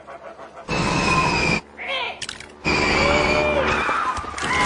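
Seagulls squawking and screaming, a string of loud cries that bend in pitch, starting about a second in.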